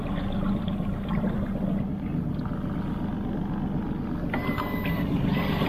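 Small skiff's outboard motor running steadily at low speed, pushing the boat along with water rushing past the hull.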